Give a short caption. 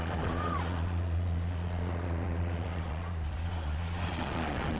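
Small waves washing up on a sandy shore.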